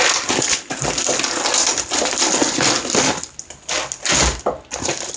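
Plastic packaging crinkling and rustling as hands handle a clear bag stuffed with small bags of diamond-painting drills and a torn poly mailer; irregular crinkles that thin out in the second half.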